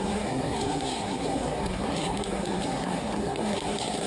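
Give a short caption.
Go-kart's small engine running hard, heard close up from a camera mounted on the kart. Its pitch rises and falls again and again as the driver speeds up and slows down around the track.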